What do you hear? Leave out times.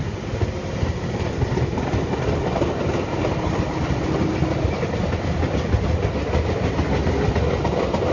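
Circumvesuviana electric train running along the track, its wheels rumbling and clicking on the rails.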